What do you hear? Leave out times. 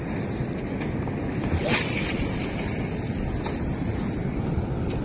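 Steady hiss of wind and sea around a small fishing boat at sea.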